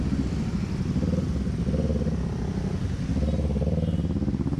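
Yamaha NMAX scooter's single-cylinder engine running at low speed through slow traffic, its pitch rising and falling a little with the throttle.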